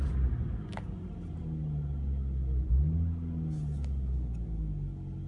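Turbocharged car engine revved from idle: the revs fall away at the start, rise again in a second blip about two and a half seconds in, and drop back to a steady idle. A click about half a second in and a few light clicks near the end.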